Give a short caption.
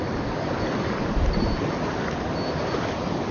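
Shallow mountain stream flowing over stones in a riffle: a steady, even rush of water.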